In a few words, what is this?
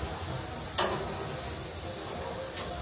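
steam locomotive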